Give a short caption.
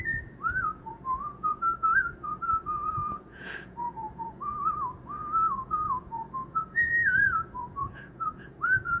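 A person whistling a wandering tune in short phrases that rise and fall in pitch.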